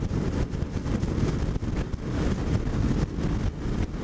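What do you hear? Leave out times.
Motorcycle cruising at a steady road speed: a steady engine note under heavy wind noise buffeting the microphone.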